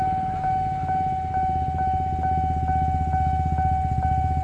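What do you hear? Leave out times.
Railway level-crossing alarm ringing as one steady tone while a train approaches. The low rumble of the train builds.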